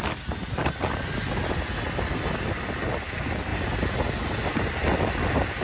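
Wind buffeting the microphone of a rider moving at speed on an electric skateboard, over a steady low rumble of wheels on asphalt.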